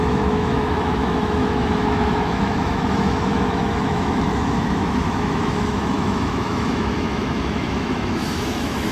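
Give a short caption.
DB class 111 electric locomotive and double-deck coaches passing on the track, with a steady wheel-and-rail rumble that slowly fades as the train moves away.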